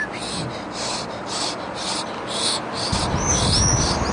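Rhythmic breathy whooshes, a little over two a second, from a child blowing through pursed lips to imitate a bird's flapping. In the last second or so a few high chirping bird calls sound over a low rumble.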